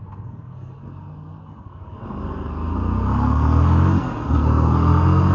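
Motorcycle engine ticking over at low revs, then pulling away: the engine note climbs and grows louder, drops briefly at a gear change about three and a half seconds in, and climbs again as wind and road noise build.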